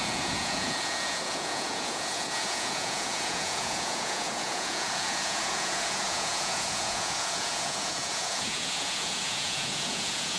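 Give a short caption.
Boeing 757-200's jet engines running loud and steady as the airliner taxis close by, with a high fan whine over the roar of the exhaust.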